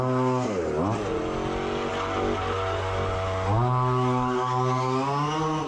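Chung Yang 26cc two-stroke gas engine of a 1/5-scale RC car revving up and down: it climbs just after the start, drops sharply about half a second in, holds a steady middle speed, then revs higher about three and a half seconds in and eases off near the end.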